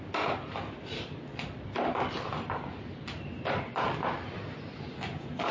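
Hands cleaning large green chillies: about six short, sharp clicks and snaps spaced a second or two apart as the chillies are handled and pulled at.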